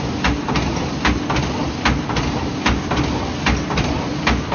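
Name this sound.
welding machine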